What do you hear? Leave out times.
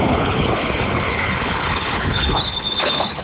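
Automated side-loader garbage truck at work: the diesel engine revs up and down to drive the hydraulic arm as it grabs, lifts and dumps wheeled trash carts, with repeated bangs as the carts are shaken out over the hopper and set back down, and the hiss of air brakes.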